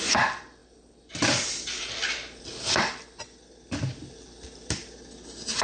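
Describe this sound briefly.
Kitchen knife cutting through watermelon and knocking down onto a wooden cutting board.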